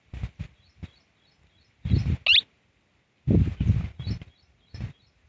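Young Indian ringneck parakeet giving one short, sharp squeak that rises steeply in pitch about two seconds in, amid several soft, low, muffled sounds.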